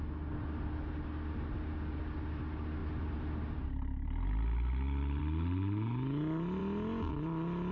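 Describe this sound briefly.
Audi RS3 8V's turbocharged five-cylinder exhaust, both exhaust valves held open by an SST valve-control box. It runs steadily at low revs.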